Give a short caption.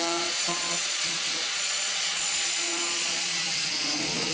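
Electric angle grinder running at full speed, its disc grinding into the keel of a plastic kayak to wear a hole through it, a steady whine with a rasping grind.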